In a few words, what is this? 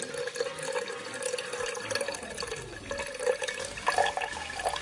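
pouring liquid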